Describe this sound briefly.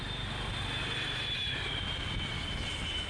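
Road traffic: a steady rush of passing vehicles.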